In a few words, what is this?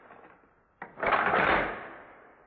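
shotgun loading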